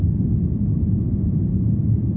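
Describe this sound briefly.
Steady low rumble inside the cabin of a Boeing 737-900 climbing after takeoff: its CFM56-7B turbofan engines and the rush of air over the fuselage, unchanging throughout.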